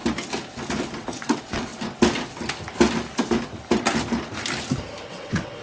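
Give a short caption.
A puppy's claws scrabbling on the rim of a bathtub as it clambers up and over: quick, irregular scratching and tapping.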